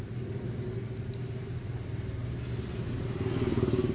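An engine running steadily, growing louder about three seconds in.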